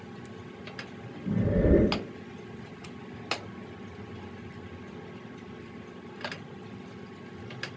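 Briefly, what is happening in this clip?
Metal kitchen utensils clinking now and then against dishes, about ten short sharp clicks spread out over a steady low hum.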